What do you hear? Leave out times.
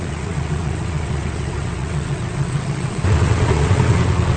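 Narrowboat's engine running steadily at low revs with a low, even hum.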